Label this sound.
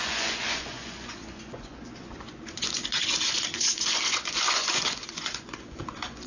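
card pack wrapper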